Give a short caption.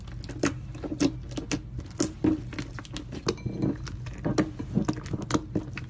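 Slime being kneaded, squeezed and pressed by hand, giving irregular sharp, sticky clicks and pops.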